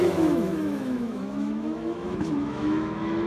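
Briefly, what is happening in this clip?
Drag-racing motorcycles, a turbocharged Suzuki Hayabusa real street bike among them, rumble low.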